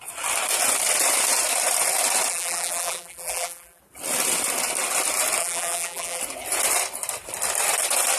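Small toy RC stunt car's electric motors and gearing whirring and rattling as it drives over concrete, cutting out briefly twice: just after the start and about three and a half seconds in.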